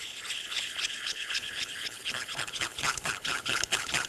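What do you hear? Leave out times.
A thick cooked cream being stirred briskly in a pot as beetroot juice is worked in.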